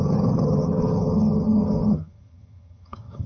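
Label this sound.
dog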